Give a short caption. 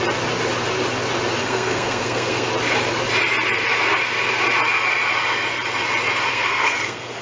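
Vertical bandsaw running and cutting through a rusted steel motorcycle exhaust pipe and muffler: a steady rasping hiss over the motor's low hum.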